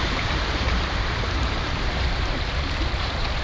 On the coast, The sound of the waves